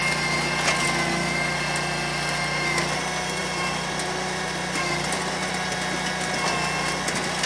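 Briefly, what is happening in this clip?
Palax KS 35 firewood processor running steadily, with wood cracking and clattering as logs are split and pieces tumble through the machine.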